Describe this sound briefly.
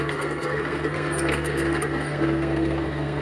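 Komatsu D20P bulldozer's diesel engine working in repeated cycles.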